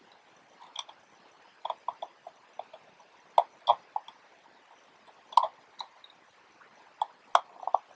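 Irregular small clicks and ticks of a precision screwdriver and fingers working on the metal parts inside a Canon AF35M II camera, loosening a threaded part of the mechanism.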